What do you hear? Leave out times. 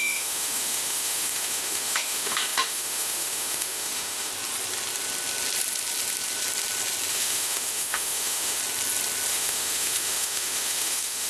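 Vegetables sizzling steadily in a hot frying pan as they are stir-fried, with a few sharp clacks of the utensil against the pan.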